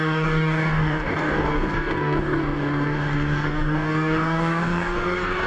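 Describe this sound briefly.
2003 Yamaha R1's 998 cc inline-four engine running hard at track speed, its pitch climbing and falling with the throttle and stepping sharply at gear changes several times, over steady wind rush.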